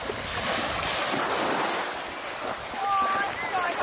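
Wind buffeting the microphone over the wash of small waves at the shoreline, with a brief voice near the end.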